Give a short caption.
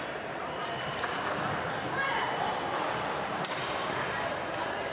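Badminton play on a wooden hall floor: brief high squeaks of shoes on the court and sharp racket strikes on the shuttlecock, over steady chatter of people echoing in a large sports hall.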